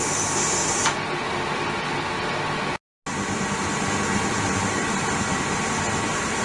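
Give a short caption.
Ultrasonic cleaning tank running with water circulating through it.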